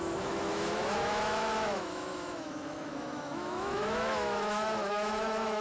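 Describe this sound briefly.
Blackout Mini H FPV quadcopter's brushless motors and propellers whining loudly, heard from the camera on the quad itself.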